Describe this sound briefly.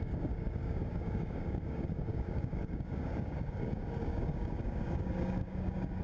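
Motorcycle engine running at a steady cruise on the road, its note holding fairly even with small shifts in pitch, under a constant low rumble of wind and road noise on the onboard microphone.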